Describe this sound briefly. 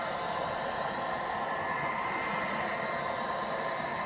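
Handheld electric heat gun running steadily, its fan blowing hot air with a steady whine over liquid epoxy resin to make the piped petals spread and bloom.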